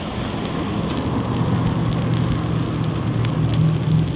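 Wildfire burning through dry grass and brush: a steady hiss with scattered sharp crackles and pops. A low steady hum runs underneath from about a second in.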